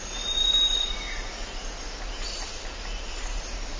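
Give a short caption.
Rainforest birdsong over a steady high hiss.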